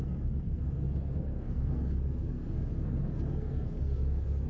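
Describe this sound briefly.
Passenger ferry's engines running steadily.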